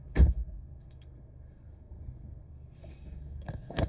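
A car door shuts with a single heavy thud about half a second in, then the car's engine idles with a steady low hum, heard from inside the cabin.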